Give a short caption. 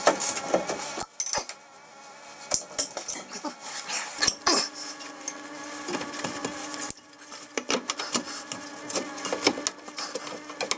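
Irregular metallic clinks, knocks and scrapes as a car's front driveshaft is handled and its splined inner end is worked into the gearbox.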